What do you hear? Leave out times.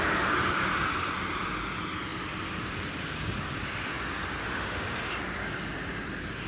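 Street traffic: a car drives past.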